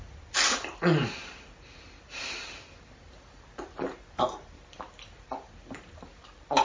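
A man's throat and breath noises after gulping down a bottle of liquid: short gasps and a falling, groan-like burp near the start, small mouth and swallowing clicks, then two loud gasps or coughs near the end.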